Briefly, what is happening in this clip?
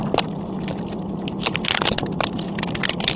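Thin plastic water bottle crinkling and crackling as it is handled, with irregular sharp clicks and crunches.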